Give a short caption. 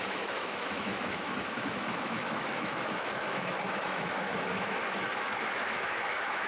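Hornby OO gauge model train, the LNER W1 locomotive hauling Pullman coaches, running on the layout track: a steady rushing of wheels on rail.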